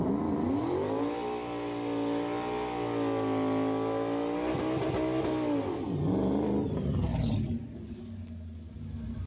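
Ford Mustang GT's 5.0 V8 revved up and held at high revs through a burnout, the pitch wavering while the rear tyres spin, then dropping back about six seconds in to a lower, steadier engine note.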